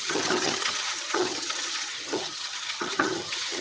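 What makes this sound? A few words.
frying pan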